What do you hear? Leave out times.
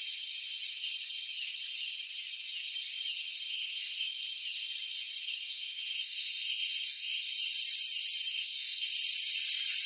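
Steady, high-pitched chorus of night insects.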